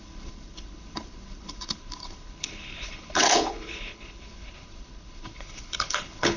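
Small clicks and taps of hand tools being handled on a workbench during soldering, with one louder short clatter about halfway through and a few sharper clicks near the end.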